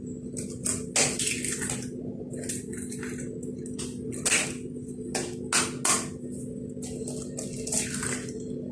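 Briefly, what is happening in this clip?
Hen's eggs being tapped against a mixing bowl and their shells cracked and pulled apart: a run of sharp, irregular cracks and clicks, over a faint steady low hum.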